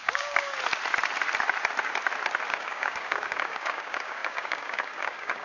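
Large audience applauding: dense clapping of many hands that starts suddenly.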